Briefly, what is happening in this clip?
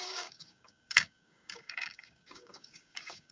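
Loose Lego plastic pieces handled and set down on a table: scattered sharp clicks and short rattling clatters.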